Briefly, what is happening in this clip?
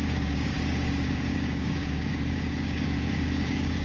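Ducati 899 Panigale's L-twin engine idling steadily, with two short throttle blips.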